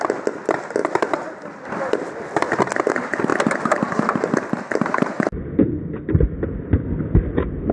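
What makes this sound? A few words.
paintball marker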